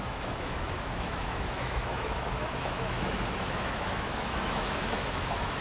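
City road traffic: a bus and cars driving past on the street below, a steady low rumble of engines and tyres.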